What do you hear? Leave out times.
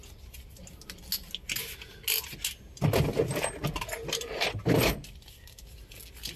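Metal tools and hardware clinking and rattling as they are handled in a plastic toolbox.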